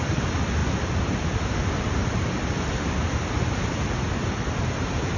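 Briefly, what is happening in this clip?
Flash-flood water rushing down a dry creek bed: a steady, unbroken rushing noise with no letup.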